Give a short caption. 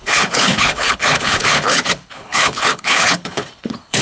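Wood being worked by hand: a string of sharp knocks and chops, broken by several longer stretches of quick rasping strokes like sawing or scraping.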